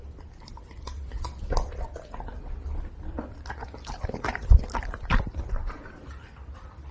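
A golden retriever chewing a soft red jelly ball: quick wet smacking and clicking mouth sounds that come thick for several seconds, loudest around four and a half seconds in, then thin out near the end.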